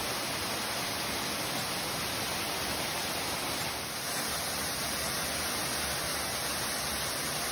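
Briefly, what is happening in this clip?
Steady rushing water of a waterfall.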